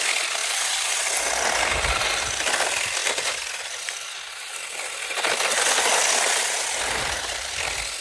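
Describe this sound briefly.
Four-wheel-drive RC drift car on hard drift tyres, driven and drifted on a gritty cement road: a loud, gritty rattle of tyres and drivetrain that swells and fades with the throttle.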